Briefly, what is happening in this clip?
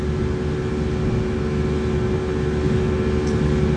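Motorboat engine running steadily at speed, heard from on board.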